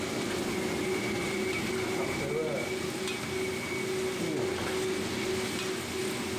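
Squid, green beans and chilies sizzling in a wok as a spatula stirs and scrapes them, with a few short clicks of the spatula against the pan. A steady hum runs underneath.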